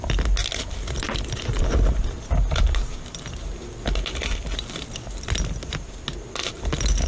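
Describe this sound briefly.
Hands crumbling and snapping slabs of dried reformed gym chalk: irregular crunching with scattered sharp snaps as the hard pieces break.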